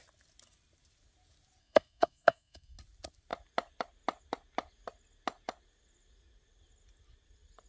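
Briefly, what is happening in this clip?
Knife chopping on a wooden cutting board.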